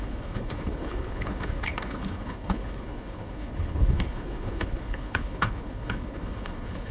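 Scattered small clicks and taps of a hand screwdriver turning a screw out of the plastic case of a Xiaomi Mi Drone 4K remote controller, with a soft low thump about halfway through.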